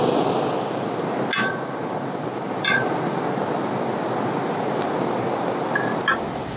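Three sharp metallic clinks, the first the loudest, of camp cookware being handled. Behind them are steady insect chirping and a low hiss that eases off near the end.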